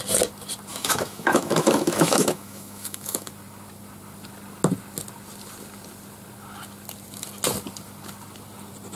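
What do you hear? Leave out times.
Art supplies being rummaged through and handled.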